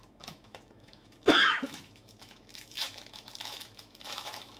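A single loud cough about one and a half seconds in, then the rustle and crinkle of a booster pack's wrapper being handled and opened.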